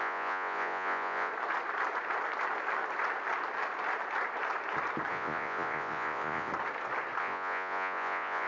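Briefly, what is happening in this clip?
Audience applauding.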